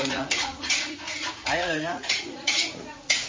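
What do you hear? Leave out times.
Metal spatula scraping and clattering against a wok as vegetables are stirred, in quick irregular strokes.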